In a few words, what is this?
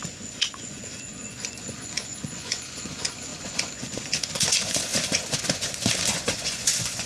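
horse hooves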